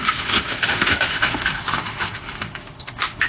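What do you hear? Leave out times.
Handling of a plastic cup and packaging.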